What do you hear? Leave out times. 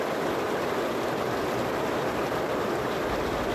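Shallow river running over and around rocks: a steady, even rushing of water.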